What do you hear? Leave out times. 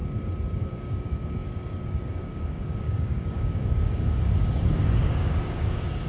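Line 15 monorail train (Bombardier Innovia Monorail 300) rolling slowly past: a low rubber-tyre rumble with a faint steady whine.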